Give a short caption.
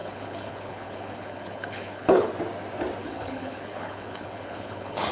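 Pans and utensils clattering on a kitchen worktop and hob.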